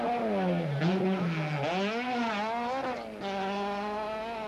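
Opel Manta 400 rally car's four-cylinder engine revving hard under load. The revs drop about a second in, dip again, and climb back at about two seconds. They waver, then hold high and steady near the end.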